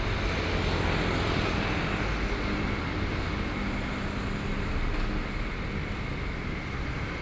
Wende Rd., Taipei City - Traffic Sound
Traffic Sound, Walking into the convenience store, Checkout